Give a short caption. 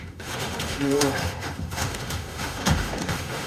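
Metal clicks and scraping as a Maxle thru-axle is slid through a bicycle fork's dropouts and an aluminium wheel-off fork mount and threaded in by hand.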